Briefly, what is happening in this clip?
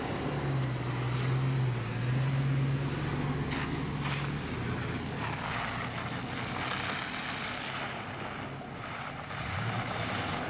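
Hummer 4x4 engine running at low speed, a steady low hum that swells and fades, under a broad rushing noise of wind and tyres.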